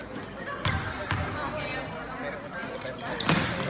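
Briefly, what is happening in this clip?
A basketball bounces on a hardwood gym floor in a few separate thuds, under the chatter of voices in a large gymnasium.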